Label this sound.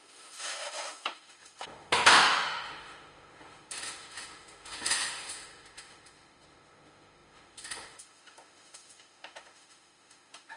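corner bead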